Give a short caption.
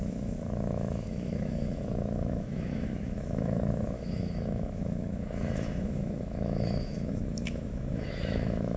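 British Shorthair cat purring softly and steadily.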